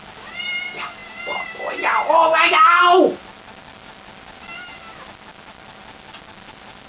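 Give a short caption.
Domestic cat meowing: a few short calls that rise and fall in pitch.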